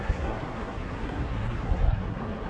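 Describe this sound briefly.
Steady wind buffeting the microphone over rippling, lapping water at a river mouth.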